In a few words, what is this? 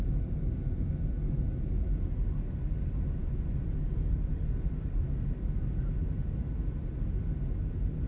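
jet airliner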